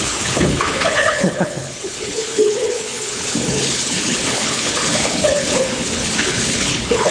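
Water spraying from a dog-wash hose nozzle onto a wet dog's coat: a steady hiss of spray, with a few brief vocal sounds over it.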